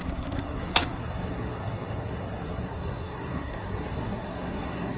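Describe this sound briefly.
Steady outdoor city ambience with a low traffic hum, starting after a brief silence.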